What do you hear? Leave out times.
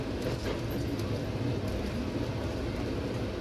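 Passenger train carriage running along the track, heard from inside the coach: a steady low rumble.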